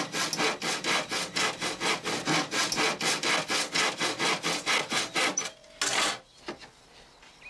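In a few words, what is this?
handsaw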